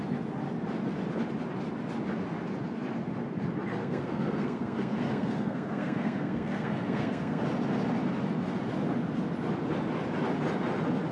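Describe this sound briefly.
Freight train of container flat wagons carrying tank containers rolling steadily past, with the continuous rumble and clickety-clack of wagon wheels on the rails, growing slowly louder.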